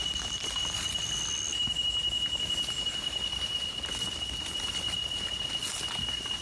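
A night insect trilling steadily on one high note, with a second, higher trill joining briefly about a second in. Over it come soft rustles and clicks of dry leaf litter as mushrooms are cut and handled, the loudest rustle about five and a half seconds in.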